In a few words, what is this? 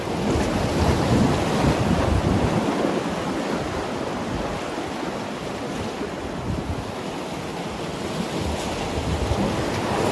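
ocean waves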